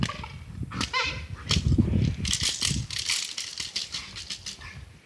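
Dog barking at a bite-sport decoy, with a few sharp clacks and scuffling on dry grass.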